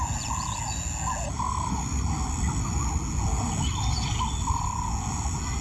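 Lion cubs mewing in a run of short rising-and-falling calls, one or two a second, over a steady high insect drone.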